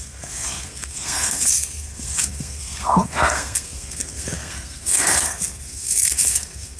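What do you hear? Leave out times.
Short, separate rustles and scrapes of a small mushroom knife cutting saffron milk caps at the stem in dry pine needles and grass, with the hand moving through the litter.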